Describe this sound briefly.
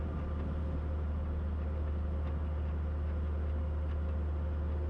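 Steam locomotive running steadily along the narrow-gauge line, heard from a camera mounted on it: a loud, unchanging low rumble with faint steady tones above it.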